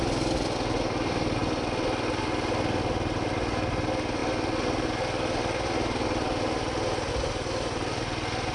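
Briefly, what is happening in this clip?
Motorcycle engine running steadily while riding slowly along a road.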